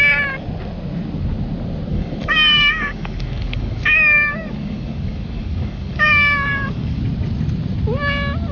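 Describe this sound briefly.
An orange-and-white stray cat meowing loudly and repeatedly, about ten calls.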